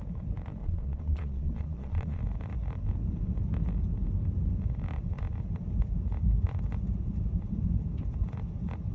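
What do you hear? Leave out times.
Car driving slowly on a snow-covered road, heard from inside the cabin: a steady low rumble of the engine and tyres.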